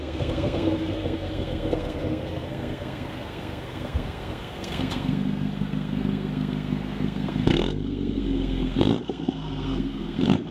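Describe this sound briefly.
Mini Cooper S JCW's turbocharged four-cylinder engine starts up and idles steadily, heard at the exhaust.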